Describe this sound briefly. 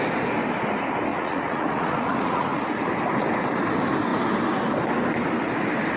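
Passing road traffic.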